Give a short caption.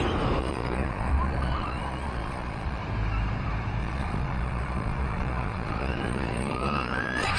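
Battery-electric RC truck running on a dirt track.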